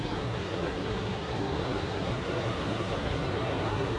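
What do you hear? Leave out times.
Chest-high typhoon swell breaking on a sandy beach, a steady wash of surf, with wind rumbling on the microphone.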